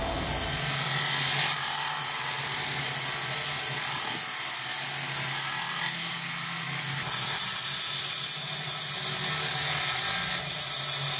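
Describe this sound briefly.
Wood lathe running with a steady motor hum while a turning tool cuts into the face of a spinning wooden plate blank, a continuous scraping hiss of wood being shaved.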